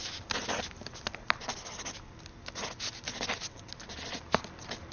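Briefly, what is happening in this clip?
Pen drawing on paper: faint, short, irregular scratching strokes with an occasional sharper tick.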